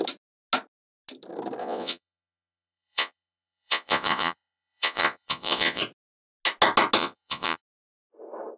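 Small magnetic balls clicking as they snap onto each other, in quick runs of three or four sharp clicks, with short stretches of soft rattling as loose balls are handled.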